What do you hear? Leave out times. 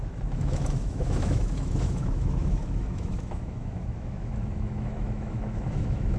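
Vehicle cabin noise while driving on a gravel road: a steady low engine and tyre rumble.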